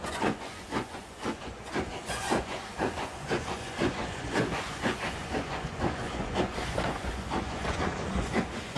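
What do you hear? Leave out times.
Steam locomotive working a passenger train.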